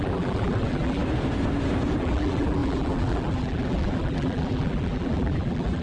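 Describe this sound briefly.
Snowmobile engine running steadily while riding, its note shifting slightly, buried in heavy wind noise on the microphone.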